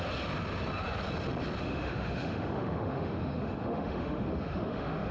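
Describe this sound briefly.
Two Rolls-Royce Trent 700 turbofans on an Airbus A330-300 spooling up to takeoff thrust and running through the takeoff roll. The engines make a steady roar.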